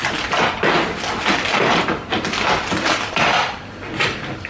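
Plastic takeout containers and paper bags being handled on a table: an irregular run of short rustles and clicks.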